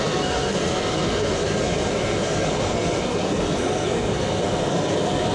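KCD-10 CO2 laser engraving machine running while it marks ceramic: a steady rushing machine noise with a faint constant whine.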